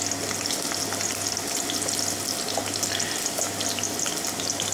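Olive oil in a hot frying pan, sizzling steadily with many small scattered crackles and pops, over a low steady hum.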